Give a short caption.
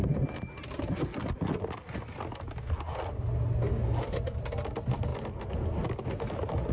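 Handling noise on a phone's microphone as it is carried, covered and rubbed: a dense, continuous rustling and scraping with many small knocks and crackles.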